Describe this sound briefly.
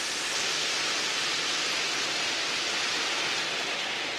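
Hailstorm.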